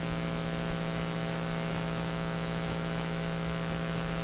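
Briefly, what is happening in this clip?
Steady electrical mains hum with a hiss beneath it.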